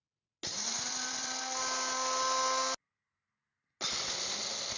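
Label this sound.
food chopper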